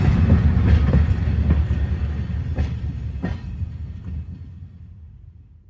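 A train running on track, a heavy low noise with a few sharp clicks. It starts suddenly and fades away over about six seconds.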